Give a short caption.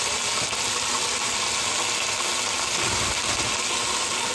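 Ground beef sizzling steadily as it browns in a hot enameled Dutch oven.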